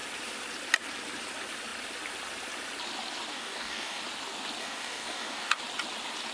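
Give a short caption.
Water pouring steadily out of pipe outlets into a shallow channel, an even rushing and splashing. A few sharp clicks stand out now and then.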